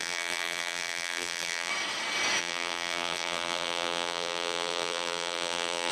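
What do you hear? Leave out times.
Wet tile saw running and cutting through a porcelain tile.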